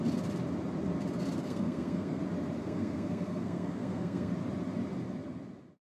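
Intercity 125 diesel train heard from inside the driver's cab: a steady running rumble of engine and rails at slow speed, fading out to silence near the end.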